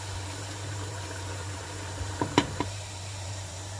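Chicken curry simmering in a pot on a gas stove, a steady hiss with a low hum under it. About two and a half seconds in come three quick clinks as the pot's glass lid is set on the metal rim.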